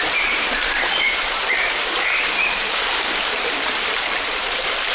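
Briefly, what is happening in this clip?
Forest river water flowing with a steady rushing hiss. Brief chirping calls come in three short bouts over it.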